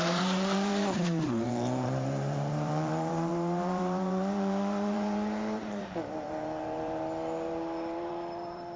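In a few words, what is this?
rally car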